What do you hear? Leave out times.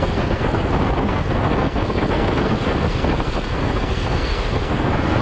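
Wind rushing over the camera microphone of a moving motorcycle, steady and loud and heaviest in the low end, with the motorcycle running underneath.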